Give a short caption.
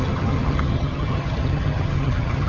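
Car driving slowly along a street, heard through a camera suction-mounted on the outside of the body next to the front wheel: a steady low rumble of tyre, road and wind noise on the microphone.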